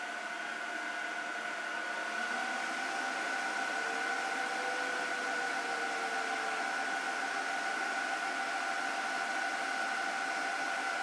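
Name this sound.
server fan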